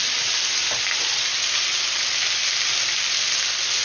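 Sausage slices and boiled potatoes frying in a pan, a steady sizzle with a few faint ticks.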